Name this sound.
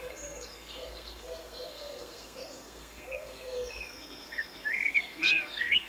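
bird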